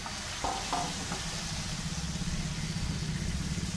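Gram-flour gatte deep-frying in hot oil in a kadai, a steady sizzle as they are stirred with a wooden spatula. A low steady hum runs underneath.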